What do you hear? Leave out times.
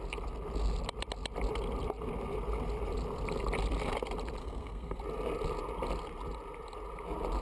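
Mountain bike riding down a dirt forest trail: a steady rumble and rattle of tyres and frame over the ground, with sharp knocks here and there as it hits bumps and stones.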